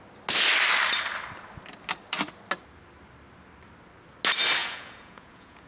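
Two shots from a bolt-action .22 LR rifle (an SDM copy of the Mauser 98K) firing high-velocity ammunition, about four seconds apart, each a sharp crack with an echoing tail. Between them the bolt is worked, heard as a quick run of four metallic clicks.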